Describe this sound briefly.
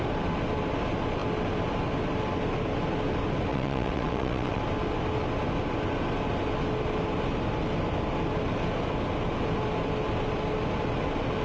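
Flexographic label printing press running at speed with a cast-and-cure holographic unit fitted: a loud, steady mechanical noise with a constant whine in it.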